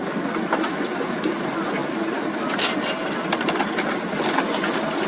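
Indistinct background voices and outdoor noise over water, with scattered light clicks throughout.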